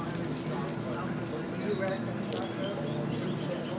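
Indistinct voices talking, over a steady low hum, with a couple of sharp clicks: one at the start and one about two and a half seconds in.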